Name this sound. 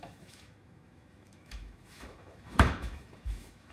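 fridge door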